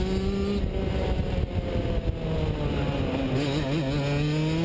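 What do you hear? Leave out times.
Rotax DD2 shifter kart's single-cylinder two-stroke engine under hard use around a lap, its pitch climbing as it accelerates and dropping as it slows for corners, over and over.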